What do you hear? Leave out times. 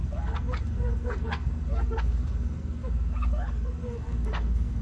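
A covey of Gambel's quail feeding on the ground, giving many soft, short chirping and clucking contact calls scattered throughout. A steady low hum runs underneath.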